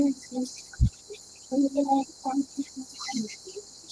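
Children's short vocal sounds and a single low thump about a second in, over a steady high-pitched hiss.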